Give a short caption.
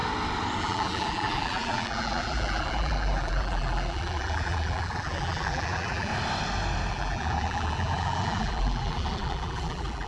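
Engine of a SKOT eight-wheeled armoured carrier converted to a fire engine, a Tatra V8 diesel, running under load as it drives over a rough dirt track.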